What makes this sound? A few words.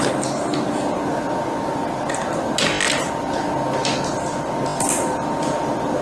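stylus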